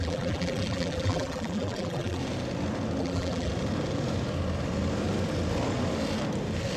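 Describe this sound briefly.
Old racing engines running loudly and continuously, their pitch wavering.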